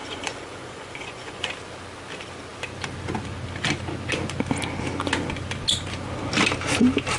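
A small precision screwdriver turning a tight screw in a plastic transforming-robot toy figure, with the plastic parts being handled: faint scattered clicks and ticks that begin after a few quiet seconds, with one sharper click about six seconds in.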